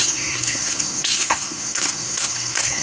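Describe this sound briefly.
Machete blade chopping into a giant taro corm.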